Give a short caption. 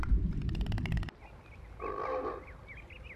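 A quick succession of animal sounds.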